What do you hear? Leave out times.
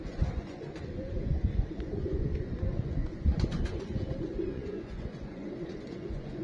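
Domestic pigeons cooing over and over.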